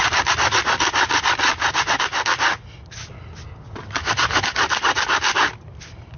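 Hand sanding of a freshly cast concrete surface: quick, even back-and-forth rubbing strokes, about five a second, flattening the spot where a longboard truck will mount. There is one long run of strokes, a pause of about a second, then a shorter run.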